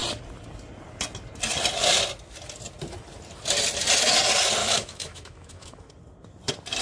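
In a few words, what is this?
snow shovel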